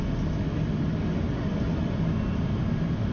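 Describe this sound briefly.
Boeing 737-800 CFM56 jet engines and airframe heard from inside the forward cabin: a steady, loud rumble.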